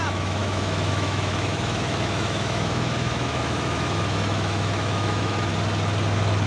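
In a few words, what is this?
truck engine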